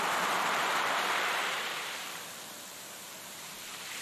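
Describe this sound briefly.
Ocean surf.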